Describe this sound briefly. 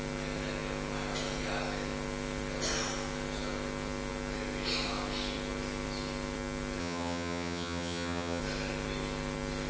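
Steady electrical mains hum with a stack of fixed tones, from the audio chain.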